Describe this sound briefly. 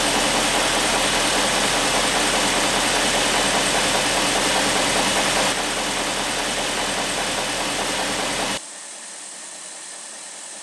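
BMW E38 740i's 4.4-litre M62TU V8 running at a steady idle, warmed up.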